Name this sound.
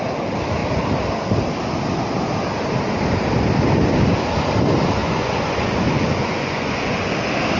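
ocean waves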